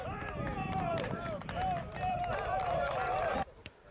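Several men's voices shouting and calling out at once, overlapping one another, over a low rumble. Everything cuts off abruptly near the end.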